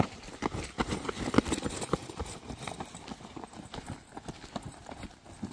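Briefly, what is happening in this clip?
Footsteps of several people walking on dry, stony dirt ground.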